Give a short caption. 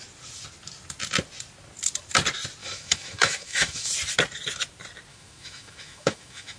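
Cardboard advent calendar door being pried and torn open and the chocolate taken out: sharp clicks and snaps.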